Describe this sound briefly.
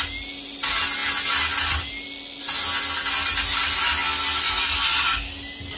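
Angle grinder grinding down weld beads on a steel lawn mower deck.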